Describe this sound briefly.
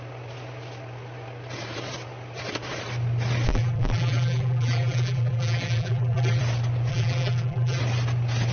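Folding knife slicing through corrugated cardboard in a quick run of short cutting strokes, paper fibres tearing with each pass.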